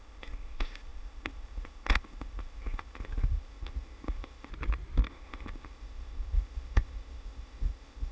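Handling noise on a small action camera as it is picked up, turned over and set in place: irregular clicks and knocks over uneven low thumps and rubbing, with the loudest knocks about two, five and seven seconds in.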